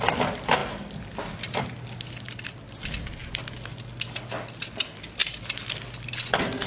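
A pocket knife and fingers cutting open a small thread-bound bundle: irregular clicks, snips and crackles of thread and wrapping being cut and pulled apart. A steady hum joins about six and a half seconds in.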